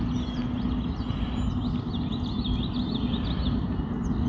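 Outdoor ambience: a songbird chirping in a quick series about two seconds in, over a steady low hum and faint background noise.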